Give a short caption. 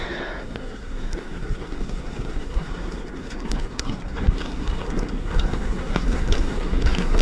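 Mountain bike riding down a dirt trail: tyres on rough ground and the bike clattering over bumps, with wind rumbling on the microphone.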